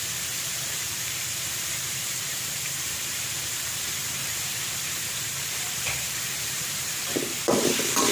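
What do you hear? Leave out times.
Metal spatula scraping and tossing minced meat around a metal wok in quick strokes, over a steady sizzle of frying.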